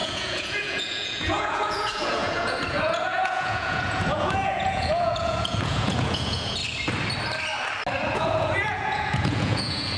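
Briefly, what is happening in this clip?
Live game sound in a gymnasium: a basketball bouncing on the hardwood floor amid players' indistinct shouts and calls, echoing in the large hall.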